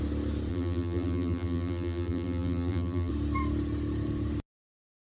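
A steady engine hum, low and even, with no revving. It cuts off suddenly about four and a half seconds in.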